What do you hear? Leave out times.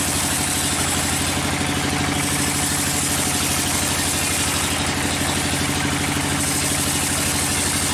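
Sawmill band saw running with a steady low hum from its drive, its blade sawing lengthwise through a teak log with a high hiss.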